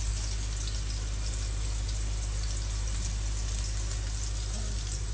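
A steady low motor hum with a fine, even pulse runs throughout. Over it sits a crackling hiss of food frying in a hot pan.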